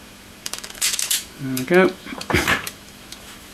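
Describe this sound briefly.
Self-adjusting wire strippers clicking as their jaws clamp and strip the insulation off green hookup wire.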